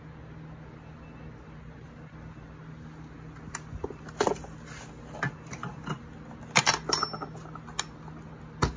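A wooden toolbox and its metal hardware being handled: a string of sharp metallic clinks and wooden knocks begins about three and a half seconds in, the loudest near the end, over a steady low hum.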